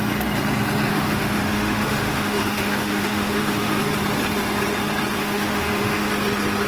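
Electric countertop blender running steadily, blending mango into juice: an even motor hum with a whir over it.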